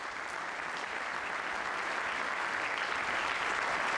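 Audience applauding, the clapping growing steadily louder.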